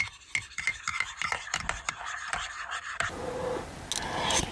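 A metal spoon clicking and scraping against a paper instant-porridge pot: a quick run of sharp taps for about three seconds, then softer scraping as porridge is spooned out.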